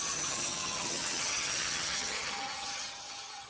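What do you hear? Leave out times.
ATR-72 twin-turboprop airliner on low final approach passing directly overhead.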